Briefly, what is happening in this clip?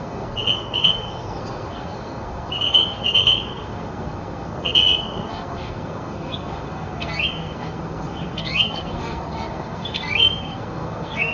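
Northern mockingbird singing: a string of varied whistled phrases, several of them repeated note after note.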